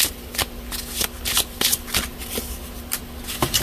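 An oracle card deck being shuffled and handled by hand: a faint, irregular run of card snaps and flicks, a few a second.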